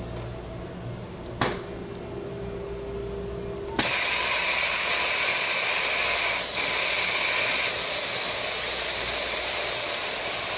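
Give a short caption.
SiRUBA ASC-UWB100 automatic waistband machine with an interlock head sewing a waistband.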